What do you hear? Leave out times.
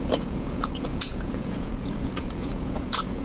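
Close-miked eating of spicy chicken feet: scattered sharp little clicks and smacks of lips, teeth and sucking as the feet are nibbled, over a steady low hum.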